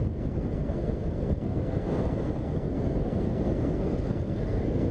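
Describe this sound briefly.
Steady wind rush over a helmet-mounted camera's microphone on a BMW F 750 GS motorcycle cruising at about 75 km/h, with the bike's engine and tyre noise blended in underneath.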